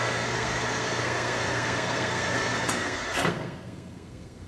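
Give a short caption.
DoAll Romi 13-5 engine lathe running with a steady hum.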